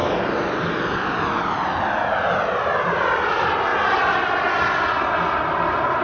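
The Behotec 190 Gold turbine of a 3 m model Aermacchi MB-339 jet passes close and climbs away. A loud rush at the start gives way to the turbine's whine falling steadily in pitch as the jet recedes.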